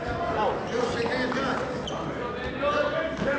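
Several voices of spectators and coaches calling out and talking at once, echoing in a gymnasium, with a few thumps during a wrestling bout.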